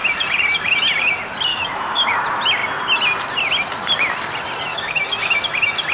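Many small birds chirping, short high notes repeating over a faint steady outdoor hiss, with a single faint click about three and a half seconds in.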